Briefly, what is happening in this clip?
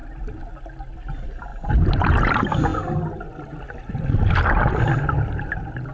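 Scuba diver's exhaled breath bubbling out of a regulator exhaust, heard through a camera underwater.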